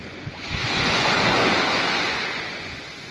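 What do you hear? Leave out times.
Small waves breaking and washing up a sandy beach.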